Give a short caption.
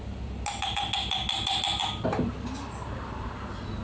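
Kitchen prep sounds: a spoon clinking against a glass pesto jar and a ceramic bowl as Genovese pesto is spooned in.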